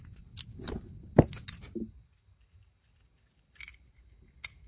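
Small metal parts of a fuel pressure regulator clicking and tapping as the old orifice is worked out of the regulator body. There is a run of clicks with one sharp click about one and a half seconds in, then a lull with a couple of faint ticks near the end.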